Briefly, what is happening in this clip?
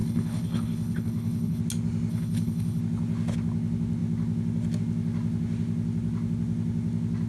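A steady low hum of several tones runs throughout.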